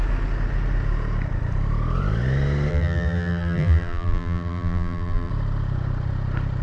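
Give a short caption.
Triumph Street Triple RS's 765 cc inline three-cylinder engine running at low revs under way, over a steady rush of wind and road noise.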